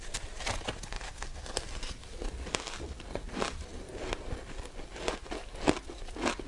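Close-miked chewing and crunching of shaved ice coated in matcha green tea powder, eaten by the spoonful: a run of crisp, irregular crunches, several a second.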